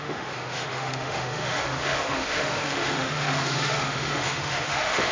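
Wooden spatula stirring thick cashew paste and melted sugar in a granite-coated pan: repeated soft scraping, squelching strokes. A steady low hum runs underneath.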